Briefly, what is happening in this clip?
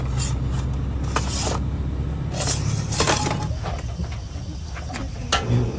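Soup simmering in a lidded pot on a portable butane stove, with a steady low hum and a few short bursts of hiss.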